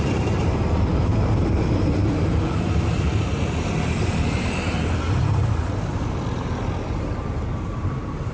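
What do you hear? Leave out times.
City tram running past on its street tracks.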